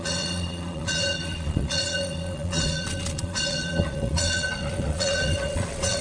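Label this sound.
locomotive bell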